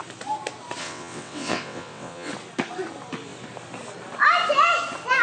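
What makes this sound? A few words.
child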